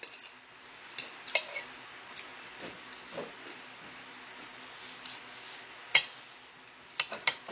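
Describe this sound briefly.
Spoon and fork clinking and scraping against a plate during a meal, in irregular sharp clicks.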